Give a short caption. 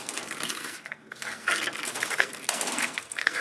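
A thin stick scraping and raking dry leaves and nest debris out of the metal channel at the base of a windscreen, with irregular scratching and many small rattling clicks.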